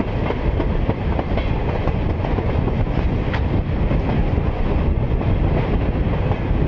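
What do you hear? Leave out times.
A passenger train rolling along the track, heard from aboard: a steady rumble of wheels on rail with faint clicks over the joints.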